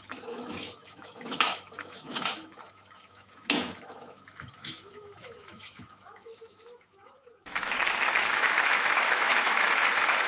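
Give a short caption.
A spoon scrapes and knocks against a pan being stirred.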